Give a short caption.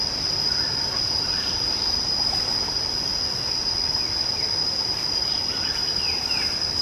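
Forest ambience: insects keep up a steady high-pitched drone.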